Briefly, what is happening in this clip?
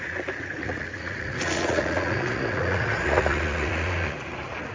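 Low, steady hum of an idling vehicle engine with quiet, indistinct voices of people nearby.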